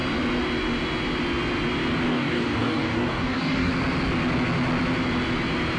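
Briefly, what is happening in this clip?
Syma X5C toy quadcopter's four small motors and propellers whining steadily, heard close up through its onboard camera, the pitch wavering slightly as the throttle changes.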